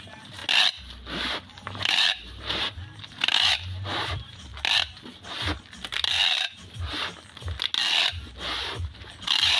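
Brown packing tape pulled off a handheld tape dispenser and stuck down around a cardboard parcel: a rasping screech of tape unrolling, repeated about once a second, with a few soft low knocks from the parcel being handled.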